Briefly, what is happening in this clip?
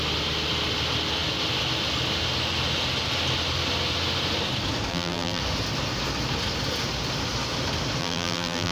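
MSRTC bus's diesel engine running steadily under way, heard from inside the driver's cabin along with road noise.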